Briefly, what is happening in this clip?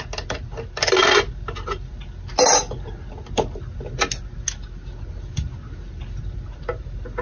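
Scattered clicks, clinks and knocks of a screwdriver, screws and small metal parts handled while a mantel clock case is taken apart, with no steady rhythm.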